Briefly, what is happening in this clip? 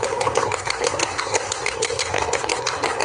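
Eggs being beaten briskly in a small stainless steel bowl.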